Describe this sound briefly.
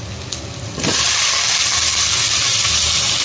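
Potatoes frying gently in oil over a low steady hum.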